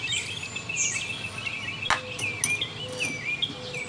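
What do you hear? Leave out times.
Birds chirping in a steady run of short, repeated calls.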